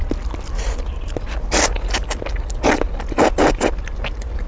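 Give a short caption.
Close-miked eating sounds of a person slurping and chewing thick noodles: a string of sharp wet mouth clicks, smacks and short slurps, over a low steady hum.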